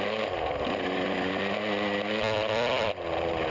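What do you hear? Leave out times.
125 cc two-stroke motocross bike engine heard from on board, revving hard and dropping back over and over as the rider accelerates, shifts and backs off.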